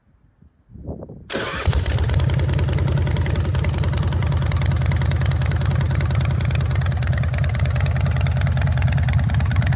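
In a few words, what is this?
motorcycle engine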